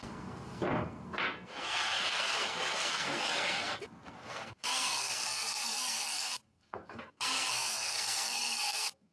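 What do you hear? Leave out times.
Wood being rubbed or scraped in a series of short steady stretches, each cutting off abruptly.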